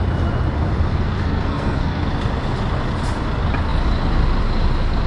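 Street traffic noise: a vehicle engine's low rumble close by, with a short hiss about three seconds in.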